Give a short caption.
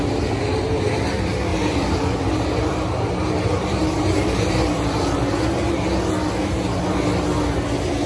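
410 sprint cars racing on a dirt oval, their methanol-burning 410-cubic-inch V8 engines running hard as the field laps, a steady, wavering drone of several engines at once.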